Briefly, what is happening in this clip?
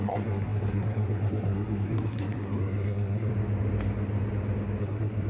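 A steady low machine hum throughout, with a few light clicks and crinkles of a plastic ice candy wrapper being handled and tied.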